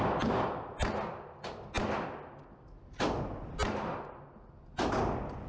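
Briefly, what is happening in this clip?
9mm gunshots echoing in an indoor range: a Glock 22 Gen4 converted to 9mm and a 16-inch AR-9 pistol-caliber carbine fired in strings, each shot sharp with a ringing tail.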